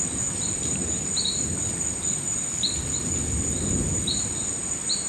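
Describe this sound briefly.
Thunder rumbling from a nearby lightning storm.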